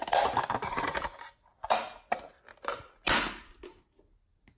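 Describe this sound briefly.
Close, sticky crackling and clicking of glossy slime and small supplies being handled, in two stretches with a quieter gap between and sharp clicks standing out.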